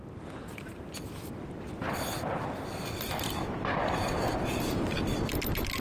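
CZ Scorpion .22 rimfire being tilted and shaken in the hands, with scraping and clicking handling noise. A spent case rattles loose inside the action in a quick run of clicks near the end.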